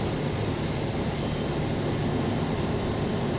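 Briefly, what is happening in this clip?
Kodiak 100's PT6A turboprop engine and propeller running steadily on approach, heard inside the cockpit: a constant drone under a high turbine whine that wavers slightly in pitch.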